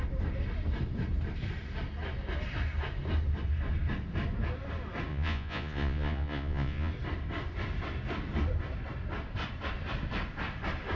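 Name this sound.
steam train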